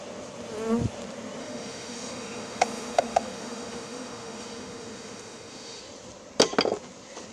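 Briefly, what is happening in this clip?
A swarm of honeybees buzzing steadily around a freshly stocked hive as the transferred colony regroups.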